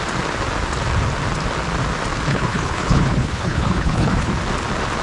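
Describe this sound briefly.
Heavy rain falling steadily on a rice paddy and flooded marsh water: a dense, even hiss, with low rumbles swelling and fading now and then.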